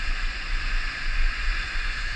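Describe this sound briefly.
Riding noise from a road bike: wind buffeting the handlebar-mounted camera as a steady low rumble.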